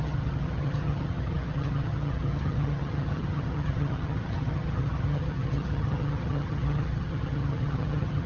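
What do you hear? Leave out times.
Steady low rumble throughout.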